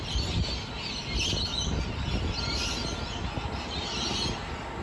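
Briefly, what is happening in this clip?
Birds chirping over a low, steady outdoor rumble, with a few brief knocks.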